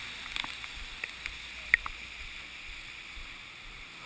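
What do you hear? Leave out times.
Handling noise from a camera held or worn close to the body: irregular sharp clicks and knocks over a steady rustling hiss.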